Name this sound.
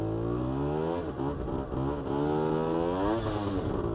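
motorcycle engine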